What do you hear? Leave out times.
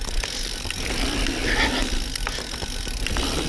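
Mountain bike being ridden over a rough dirt track.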